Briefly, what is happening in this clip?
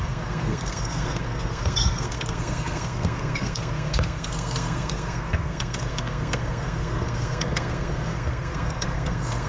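Steady low mechanical hum, with scattered clicks and light knocks from a squeegee and hands working window tint film onto curved boat glass.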